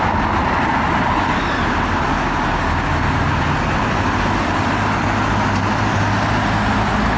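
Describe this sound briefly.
Road traffic passing close by: cars and a van drive past one after another, their tyre and engine noise swelling as each approaches and fading as it goes.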